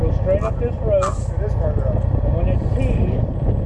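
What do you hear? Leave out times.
UTV engine running at low speed as the side-by-side rolls up to a stop.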